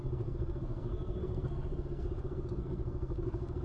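KTM RC 200's single-cylinder engine running steadily while the bike is ridden, with an even throb and no change in revs.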